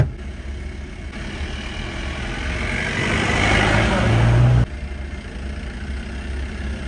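Vehicle engine running, heard from a car: an off-road jeep draws up close behind, and the engine grows steadily louder for about four seconds. It drops abruptly about four and a half seconds in. A single sharp click just after the start.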